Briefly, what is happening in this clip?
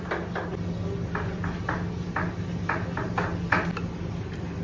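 Metal baking pan and oven being handled over a steady kitchen hum: a quick run of clicks and knocks.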